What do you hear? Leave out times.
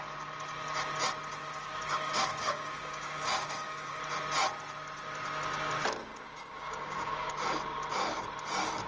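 Machine spindle turning a ground 20-degree cutter that scrapes and chatters against the cast-iron wall of a Holden 308 V8 cylinder head's combustion chamber, relieving it out to the gasket line.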